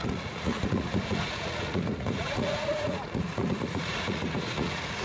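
Aerial fireworks shells bursting in quick succession: a dense, continuous rumble of booms and crackle.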